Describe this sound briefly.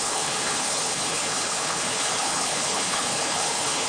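Steam-powered circular sawmill running: the large circular saw blade spins and its belt-and-pulley drive and log carriage clatter steadily as a squared timber is fed through the blade.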